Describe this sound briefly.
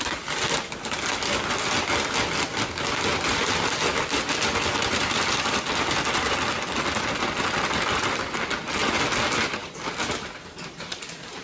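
Milk replacer powder pouring from a sack into a stainless steel mixing tank: a dense hiss full of small crackles.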